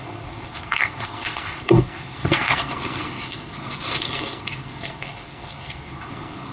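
Cardstock box base being handled and folded on a table: a few sharp clicks, a louder knock about one and a half seconds in, then faint rustling of paper.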